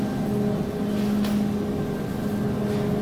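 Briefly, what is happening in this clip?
Steady low hum of supermarket refrigerated display cases, mixed with the rumble of a wire shopping cart being pushed along the floor.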